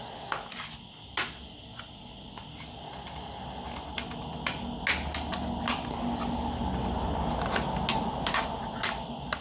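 Sharp plastic clicks as the snap-fit back cover of an Alcatel 3T8 tablet is pried off by hand, its clips letting go one after another, over a low rustle of handling.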